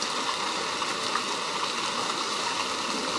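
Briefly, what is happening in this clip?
Hail and heavy rain pelting pavement and grass: a steady dense hiss dotted with small ticks of individual stones striking.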